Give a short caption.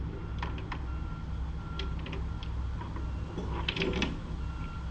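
A diesel engine running steadily at idle, with repeated sharp metallic clicks and clanks on top.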